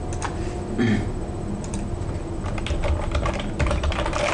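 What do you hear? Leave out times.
Typing on a computer keyboard.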